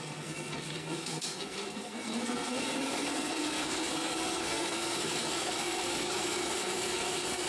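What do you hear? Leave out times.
Treadmill DC motor in an electric quad bike conversion, run at 36 volts through a speed controller, turning the drive with the wheels off the ground.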